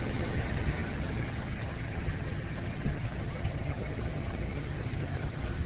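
Steady rain on a wet street, with a low rumble underneath.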